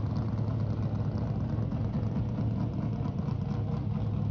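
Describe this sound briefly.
V8 engine of a 1986 Chevrolet Monte Carlo Aerocoupe NASCAR race car idling loudly and steadily.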